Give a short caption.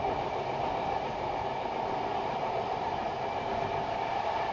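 Passenger train coach running along the rails, heard from inside the carriage: a steady rumble and rattle of wheels on track and the car body.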